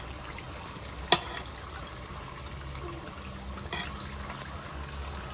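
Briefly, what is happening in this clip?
Egg rolls deep-frying in a pan of hot oil, sizzling steadily.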